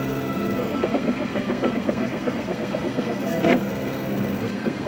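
Small stepper motors of a homemade CNC pen plotter built from DVD/CD drive mechanisms, buzzing in rapid fine steps as the pen draws letters. A sharp click about three and a half seconds in.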